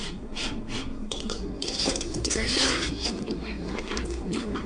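Two people chewing mouthfuls of roasted broccoli and bell pepper stir-fry with chickpeas, in many small crunchy clicks.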